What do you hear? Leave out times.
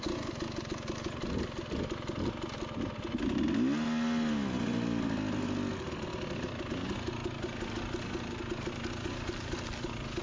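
Husqvarna 300TE two-stroke dirt bike engine running as it is ridden along rough singletrack, starting abruptly and revving up and down over and over as the throttle is worked.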